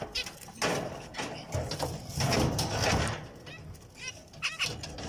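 Zebra finches calling with short repeated nasal beeps, clearest near the end, with a stretch of loud rustling noise in the middle.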